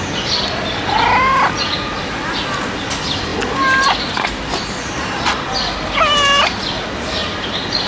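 Fluffy domestic cat meowing three times: a longer meow about a second in, a short one near the middle, and another long one a little before the end.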